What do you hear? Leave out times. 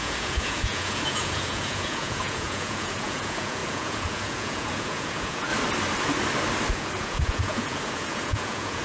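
Steady low hiss of room tone with scattered soft low thumps and bumps from handling things close to the microphone.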